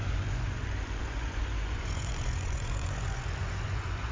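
Several diesel farm tractors driving together at a steady throttle: a continuous low engine drone with a steady hiss over it, the New Holland 3600 the closest.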